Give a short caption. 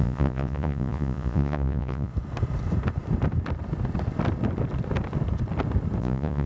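Wind buffeting the microphone of a camera mounted on a Yamaha motorcycle's handlebars, over the bike's engine running at a steady road speed.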